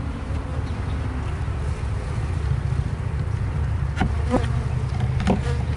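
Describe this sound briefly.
Honeybees buzzing in a steady low hum around an opened hive.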